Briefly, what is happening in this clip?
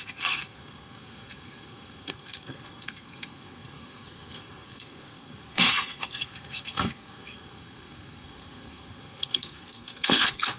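Metal kitchen tongs clicking and scraping against a metal baking sheet and a ceramic plate as broiled lobster tails are picked up and set down.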